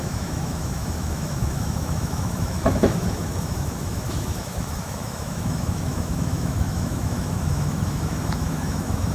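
Insects chirring steadily in a high pitch over a low, steady rumble of distant road traffic, with one short pitched sound about two and a half seconds in.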